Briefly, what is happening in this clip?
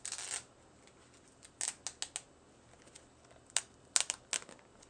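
Paper packaging being handled by hand: a short rustle of paper.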